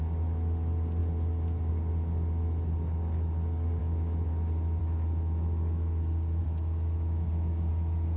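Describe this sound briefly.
Mazda 13B two-rotor rotary aircraft engine and propeller running steadily at about 2,400 rpm, heard from inside the cockpit.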